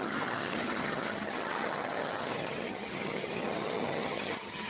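Giant slalom skis carving hard snow, their edges scraping and hissing through the turns in swells, with some wind on the microphone.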